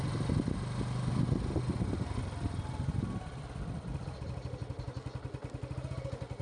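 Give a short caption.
Suzuki motorcycle engine running while being ridden, heard from the rider's seat.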